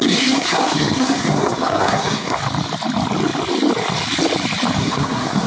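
Beach ambience: a steady rushing of surf and wind, with irregular buffeting in the low range.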